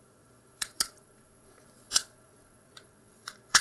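Sharp, separate clicks of metal and polymer pistol parts as a Sig Sauer P320's takedown pin is worked back into the subcompact grip module, about half a dozen over four seconds, the loudest pair near the end.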